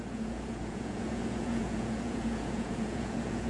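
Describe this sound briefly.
Steady low background hum and hiss of room noise, unchanging throughout.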